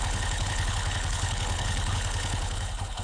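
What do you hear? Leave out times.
1951 Vincent Rapide's 998 cc V-twin engine running just after starting.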